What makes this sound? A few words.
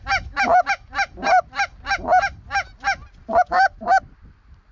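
goose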